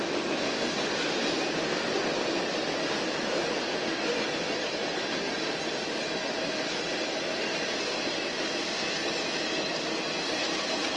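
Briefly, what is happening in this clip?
Union Pacific manifest freight train's cars rolling past: a steady, continuous noise of steel wheels on the rails, with a few faint clicks.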